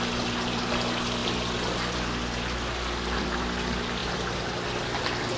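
Water splashing and bubbling steadily in live-bait shrimp tanks, churned by aerators and return-water pipes, over a steady low hum.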